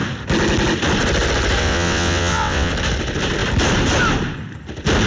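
Heavy gunfire from automatic weapons and handguns, a dense run of rapid shots that thins out about four seconds in, with one more loud shot or burst shortly before the end.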